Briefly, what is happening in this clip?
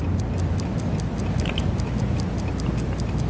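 Clock ticking steadily in a quiet room over a low hum.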